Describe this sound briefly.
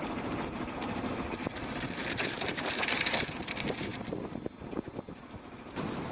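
Wind buffeting the microphone and water rushing along the hull of a sailing yacht under way, a steady noisy wash that swells and eases.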